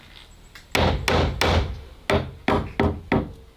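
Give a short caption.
A hammer striking nails into wooden floor planks.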